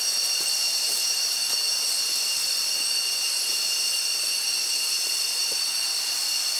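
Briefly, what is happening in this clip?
Chorus of cicadas and other rainforest insects: a steady, shrill drone made of several high pitches held without a break.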